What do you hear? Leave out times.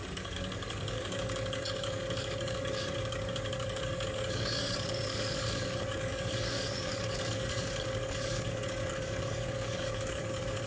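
Benchtop lathe motor running with a steady whine and hum.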